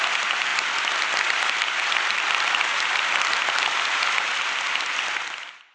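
Applause: many hands clapping in a steady patter that fades out near the end.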